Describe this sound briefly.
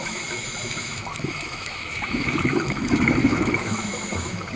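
Scuba diver breathing through a regulator underwater: a short hiss on each inhale and gurgling, rumbling bubble bursts on each exhale, several times over.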